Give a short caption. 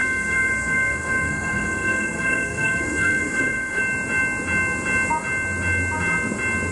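Grade-crossing warning bells ringing in a steady repeating pattern while a Siemens S700 light-rail tram rolls through the crossing.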